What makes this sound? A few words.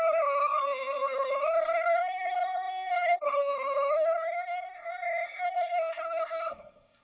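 siren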